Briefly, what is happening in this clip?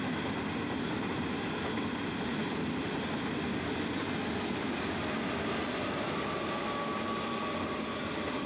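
Empty coal hopper wagons rolling past with a steady rumble and rattle of wheels on rail.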